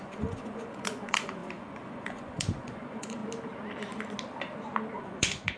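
Irregular clicks and crackles of stiff plastic lip balm packaging being pulled and snapped away by hand, over a faint steady hum.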